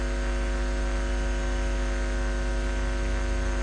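Steady electrical mains hum: an unchanging low drone with a stack of higher overtones.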